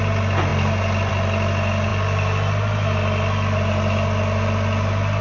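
Diesel engine of a Sumitomo S160 tracked excavator running steadily with an even, low hum.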